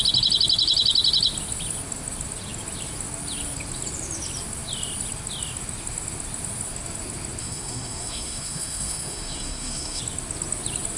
Mesa Vouni, Andros, Greece - Messa Vouni hillside
Just above the mountain village of Messa Vouni in the hot and still midday sun.